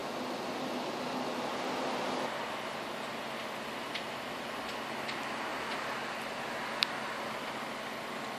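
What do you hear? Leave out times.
Steady noise of a running fan, with a few faint clicks scattered through.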